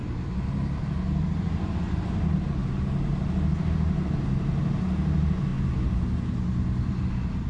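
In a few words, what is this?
bus engine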